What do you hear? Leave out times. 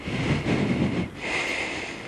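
Riding a city bicycle.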